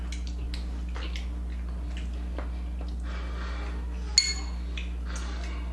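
Small sounds of cutlery and dishes at a dining table over a steady low hum. About three quarters of the way through comes one sharp clink of metal on a dish that rings briefly.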